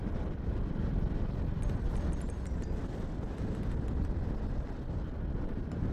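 Loud wind buffeting the microphone, a dense, fluctuating low rumble.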